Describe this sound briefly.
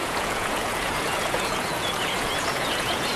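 Steady rush of running water from a mountain stream and waterfall, with faint short bird chirps scattered through it.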